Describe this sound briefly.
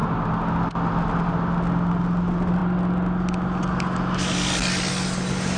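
Sports-car engines and exhausts running hard in a road tunnel, heard from inside one of the cars, with a Mercedes E55 AMG driving alongside.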